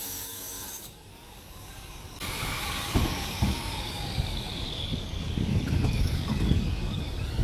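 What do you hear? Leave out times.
Handheld angle grinder cutting through a steel-faced EPS sandwich wall panel along a door outline: a loud cutting hiss over the motor's whine.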